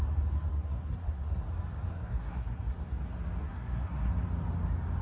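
Steady low outdoor rumble with no distinct event, and a few faint clicks in the first half.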